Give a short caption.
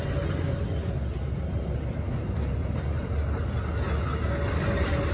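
Train carriages rolling directly over the track at rail level: a loud, steady, deep rumble of wheels on rails and the undercarriage passing overhead.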